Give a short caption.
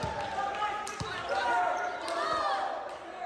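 Indoor volleyball play in a gymnasium: several voices calling and shouting.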